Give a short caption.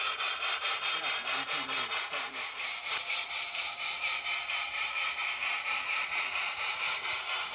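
HO-scale model train, a Virginian steam locomotive with its freight cars, running past: a steady, rapidly pulsing mechanical sound.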